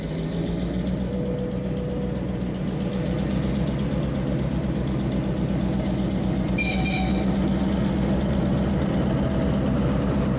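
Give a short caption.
MÁV M61 NoHAB diesel-electric locomotive with its EMD 567 two-stroke V16 engine running.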